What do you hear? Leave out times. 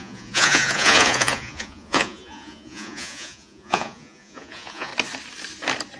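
Slate pencils spilling out of a cardboard box and clattering onto a plastic tray.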